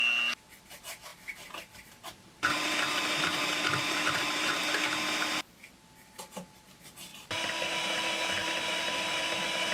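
Dretec electric hand mixer whipping cream in a plastic bowl, its motor running with a steady whine in three stretches separated by two short pauses with a few light clicks. The cream is being beaten until it firms up.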